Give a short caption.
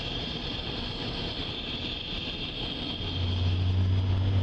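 Sikorsky UH-60 Black Hawk helicopter running on the ground for an engine test: a steady high turbine whine.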